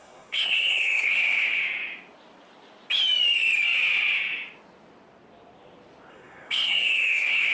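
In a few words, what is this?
hawk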